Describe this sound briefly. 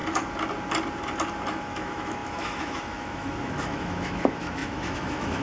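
Plastic LEGO Technic gears and beams clicking and rattling as a hand-turned crank drives a rotary-to-linear mechanism, over a steady low rumble.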